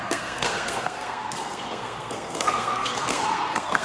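Pickleball paddles striking a plastic pickleball, several sharp pops at irregular intervals from this and neighbouring courts, echoing in a large indoor hall.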